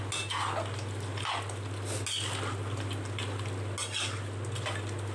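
Slotted steel spatula scraping and knocking against a metal kadai as chunks of mutton are stirred and sautéed dry over full flame, with a steady sizzle. About six scrapes come at uneven intervals over a steady low hum.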